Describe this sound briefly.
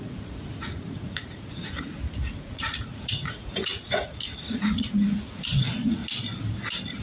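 A wooden rolling pin rolls out dough on a floured counter.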